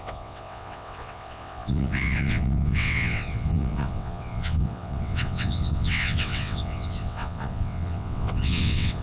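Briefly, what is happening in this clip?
Birds calling.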